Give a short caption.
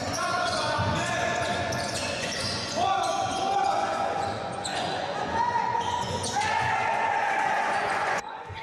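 Indoor basketball game sound: a ball bouncing on a hardwood court, with faint voices in a large hall.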